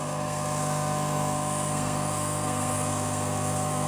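Hot-air soldering station blowing steadily: a constant hiss of air from the nozzle over the steady hum of its blower, as it heats a replacement CPU socket pin to reflow the solder that holds it.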